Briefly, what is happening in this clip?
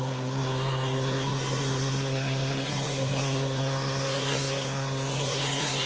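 A competition pulling tractor's engine under load during a pull, running loud and steady at an unchanging pitch.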